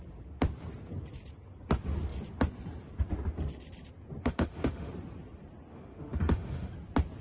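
Aerial firework shells bursting: about seven sharp bangs at uneven intervals, with a low rumble between them.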